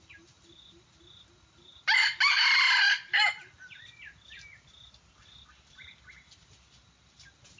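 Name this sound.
rooster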